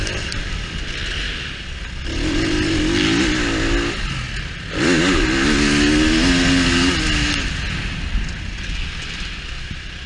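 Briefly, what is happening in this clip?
KTM 350 EXC-F's single-cylinder four-stroke engine revving up and falling back over and over as the bike is ridden hard round a dirt track, rising and falling in pitch. A few sharp knocks and clatter cut in.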